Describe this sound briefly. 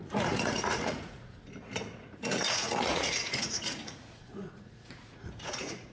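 Irregular metal clinks, scrapes and knocks of a knife working at the base of a metal mesh cage.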